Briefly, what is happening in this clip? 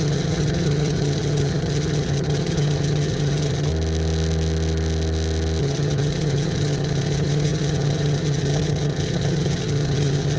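Small plane's piston engine and propeller running steadily in flight, a low even drone with a hiss of rushing air over it.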